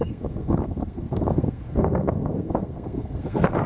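Wind buffeting the camera's microphone in uneven gusts.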